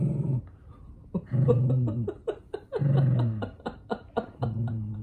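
Toy poodle growling in protest at the socks on its paws: four drawn-out low growls, with short clicks in between.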